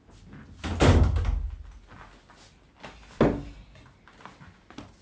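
A door shutting with a heavy thud about a second in, then a second sharp knock a couple of seconds later.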